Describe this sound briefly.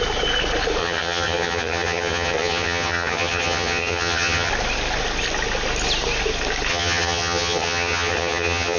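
Woodland birdsong: many small birds chirping and calling in short, high notes.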